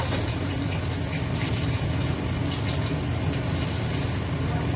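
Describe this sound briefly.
Pieces of food sizzling in hot oil in a frying pan as they are turned over, a steady hiss with a constant low hum underneath.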